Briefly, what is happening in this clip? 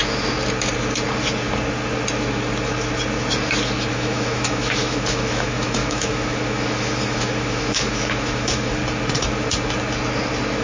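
Knife whittling a small piece of wood.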